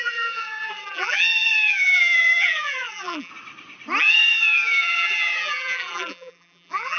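Cats in a face-to-face standoff, yowling: four long, wavering wails in a row, each sagging in pitch as it ends, with short pauses between.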